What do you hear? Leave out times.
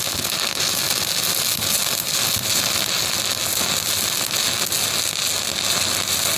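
Stick welding arc burning a 5/32-inch 7018 rod at 155 amps as a bead is run over a steel tube end cap.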